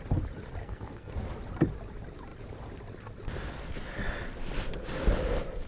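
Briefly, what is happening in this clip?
Kayak gear handling on a calm lake: a few light knocks over a faint background of water.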